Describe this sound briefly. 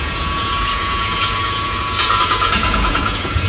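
Commercial gas-fired popcorn machine running while its kettle preheats: the electric stirrer motor turns the agitator in the stainless kettle over the gas burner, giving a steady low rumble with a thin steady whine.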